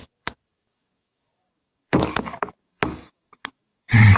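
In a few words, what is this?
handling noise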